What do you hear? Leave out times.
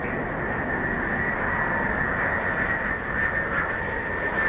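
Boeing 747's Pratt & Whitney JT9D turbofan engines running as the jet lands and rolls out.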